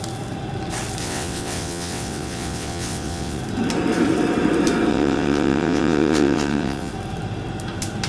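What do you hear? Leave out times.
Gas wok burner running under a steel wok.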